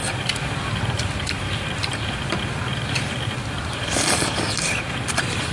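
Eating sounds as two people taste soup from metal spoons: scattered small clicks and smacks, with a short slurp about three and a half seconds in, over a low steady hum.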